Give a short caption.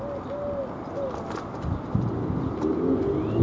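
A pigeon cooing.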